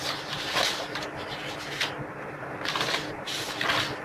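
Paper being handled on a desk: irregular rustling and scraping with several short sharp strokes, over a faint steady hum.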